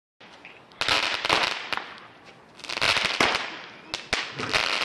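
Fireworks going off, three rounds of rapid crackling pops about a second, three seconds and four and a half seconds in, each dying away.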